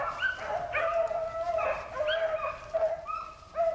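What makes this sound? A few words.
dog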